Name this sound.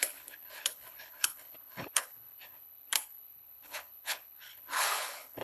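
magnetic balls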